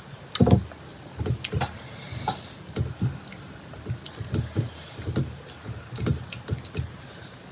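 A person eating dhido and mutton curry by hand, with soft wet chewing and mouth sounds at about two a second.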